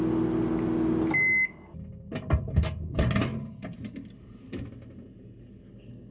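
Hamilton Beach microwave oven running with a steady low hum, then beeping once about a second in as the hum cuts off. A few knocks and clicks follow.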